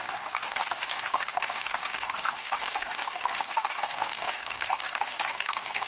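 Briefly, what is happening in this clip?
Shallow stream trickling and splashing over stones close by: a steady rush of water full of small splashes.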